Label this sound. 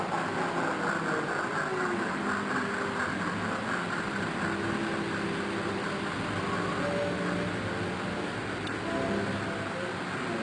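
model train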